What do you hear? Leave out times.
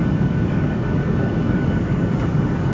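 Steady cabin noise of a Boeing 737 airliner in cruise flight, heard from a window seat: a deep, even rumble of jet engines and airflow with a faint, steady high tone above it.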